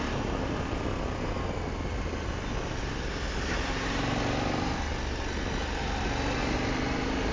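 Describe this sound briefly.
KTM 1290 Super Adventure R's V-twin engine running under way over heavy wind noise.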